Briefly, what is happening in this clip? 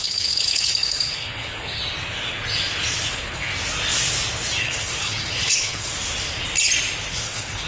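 Caged Fischer's lovebirds giving short, shrill chirps, many in quick runs.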